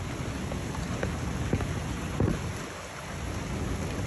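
Steady rain falling, with a few sharp knocks between about one and two and a half seconds in, the loudest a quick pair near the middle.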